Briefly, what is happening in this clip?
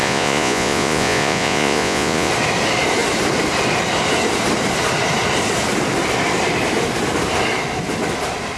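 Japanese railway crossing bell ringing its steady repeating 'kan-kan' tone.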